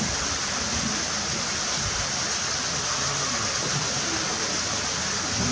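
Steady rush of water pouring into a pool, an even hiss that does not change.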